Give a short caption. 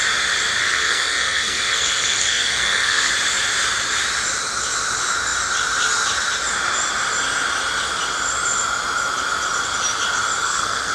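Ultrasonic dental scaler running against tartar-covered teeth: a steady high-pitched whine over the hiss of its water spray.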